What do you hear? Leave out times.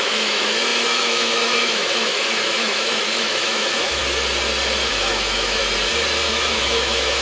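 Personal-size countertop blender running steadily at full speed with a constant motor whine, pureeing chopped herbs, peppers and oil into a smooth green seasoning.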